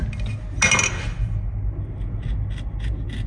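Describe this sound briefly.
Chisel and marking blade scraping and scoring across softwood, with scattered small clicks and taps of the steel on the wood, cutting a shallow trench that will guide the saw.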